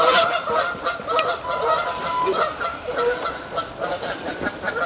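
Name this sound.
goose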